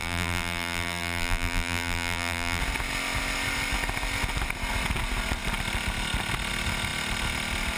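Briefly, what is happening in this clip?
A squirt-class dirt kart's small engine, heard from on board, running hard around the oval. Its pitch dips and climbs again through the corners.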